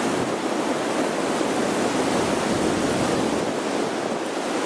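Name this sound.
wind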